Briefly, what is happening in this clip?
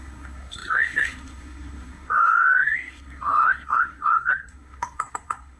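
A person whistling short rising whistles.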